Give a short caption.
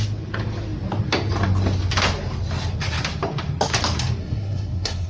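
Irregular plastic clicks, knocks and rattles as the rear cabinet of a Sony Wega CRT television is handled, over a steady low hum.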